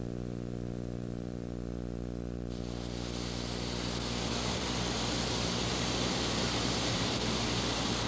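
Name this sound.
hum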